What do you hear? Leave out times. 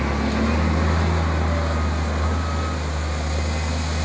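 Volvo EC210B crawler excavator's six-cylinder diesel engine running under working load, its note shifting in pitch several times as the hydraulics work the boom and bucket, with crushed stone grinding and spilling as the bucket digs and dumps.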